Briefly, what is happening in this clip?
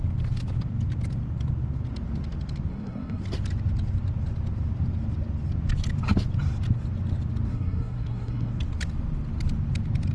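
Light metallic clicks and clinks of a socket extension and glow plugs being handled and threaded by hand into a 7.3 Powerstroke diesel's cylinder head, over a low steady hum.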